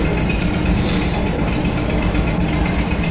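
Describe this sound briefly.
A steady low mechanical hum in the room.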